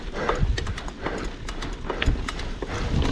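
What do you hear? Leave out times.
Mountain bike rattling and clicking over a rough, stony gravel track.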